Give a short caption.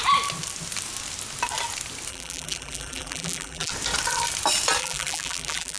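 Duck eggs frying in hot oil, a steady sizzle and crackle, with metal utensils scraping and tapping against the pan now and then.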